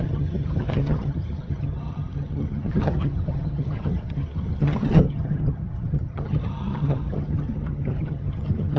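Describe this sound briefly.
Wind buffeting the microphone over a low rumble, with water slapping against the hull of a small inflatable boat and scattered short knocks.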